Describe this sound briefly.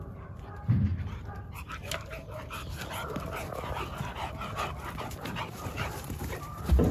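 Four-month-old North American Mastiff puppies playing, panting and whimpering, with small scuffles and clicks as they move over dry leaves and twigs.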